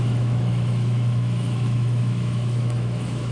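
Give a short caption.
Working model of a ship's triple-expansion steam engine running in its display case, its propeller spinning, making a steady mechanical hum.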